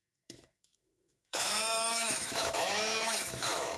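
Electric stick blender switching on suddenly about one and a half seconds in. It runs with its motor pitch repeatedly dipping and recovering as the blades chop ginger, garlic and chilies in a plastic beaker.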